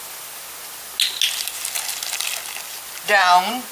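Two sharp clicks about a quarter second apart, followed by a second or so of faint ticking and rustling, then a short spoken word near the end.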